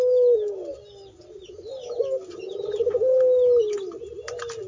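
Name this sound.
dove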